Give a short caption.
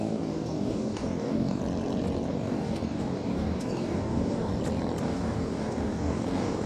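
Racing ketinting longtail boats' 6–7 horsepower engines running at full throttle together, a loud steady drone of several engine notes layered over each other.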